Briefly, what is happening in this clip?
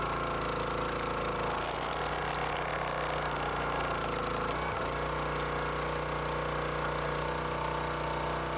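Small gas engine of a hydraulic log splitter running steadily, with its sound shifting a few times as the ram is worked, pushing ash rounds through a four-way splitting wedge and drawing back.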